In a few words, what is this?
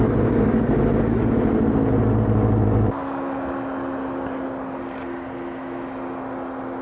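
motorcycle engine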